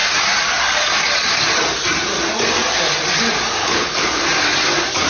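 Mini 4WD toy race cars running around a multi-lane plastic track: a steady rattling hiss of small motors and wheels, with a few sharp clicks.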